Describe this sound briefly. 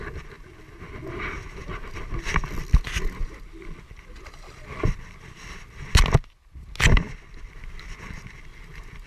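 Wind and handling noise on a body-worn camera's microphone.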